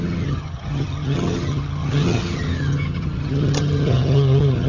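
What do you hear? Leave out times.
Sport-motorcycle engines revving up and down over and over as the riders work the throttle through wheelies, with several engine pitches overlapping.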